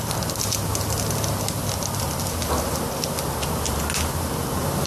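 Homemade salt-water high-voltage capacitors still discharging: irregular small spark snaps and crackles, the sharpest about four seconds in, over a low steady hum.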